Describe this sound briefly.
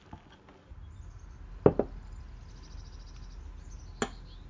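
A few sharp knocks from cookware being handled: light ones early.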